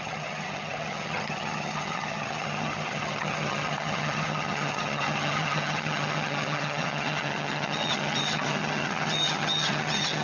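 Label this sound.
car engine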